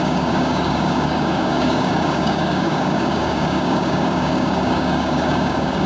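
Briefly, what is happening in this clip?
2007 Ditch Witch XT1600 crawler loader's engine running steadily while its backhoe attachment is worked.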